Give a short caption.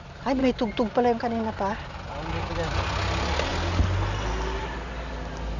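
Low steady rumble of a car heard from inside the cabin.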